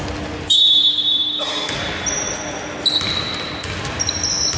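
Basketball being dribbled on a hardwood gym floor, bouncing in a large hall, with thin, high squealing tones coming in one after another from about a second in.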